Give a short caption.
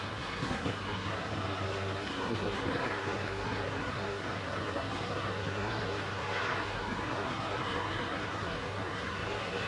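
Idling car engine humming steadily under street background noise.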